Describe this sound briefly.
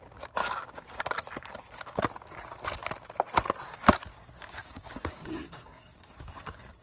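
Hands tearing open and handling a cardboard trading-card hanger box.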